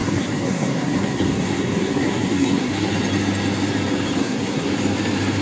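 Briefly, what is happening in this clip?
Kubota DC-70 Plus combine harvesters' diesel engines running steadily with a deep hum while the machines cut waterlogged rice.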